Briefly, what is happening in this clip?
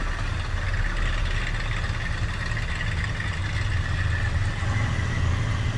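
Single-cylinder four-stroke engine of a 1974 Honda XL250 motorcycle running steadily at low speed.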